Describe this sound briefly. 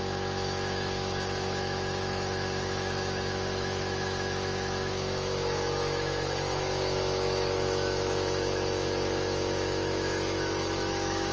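Elephant 2 HP oil-lubricated air compressor with a 50-litre tank running steadily, its electric motor and piston pump making an even mechanical hum.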